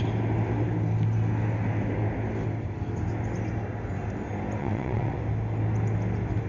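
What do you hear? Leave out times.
A steady low hum and rumble.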